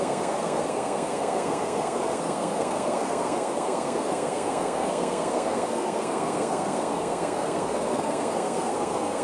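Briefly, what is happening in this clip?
Rushing water of shallow river rapids running over rocks: a steady, unbroken rush.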